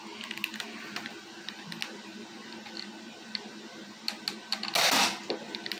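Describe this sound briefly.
Nerf Disruptor spring blaster being primed and fired again and again.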